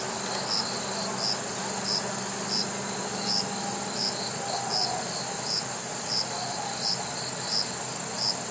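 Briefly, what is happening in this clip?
Chorus of singing insects.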